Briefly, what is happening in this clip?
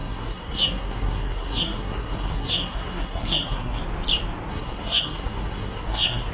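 House sparrow chirping.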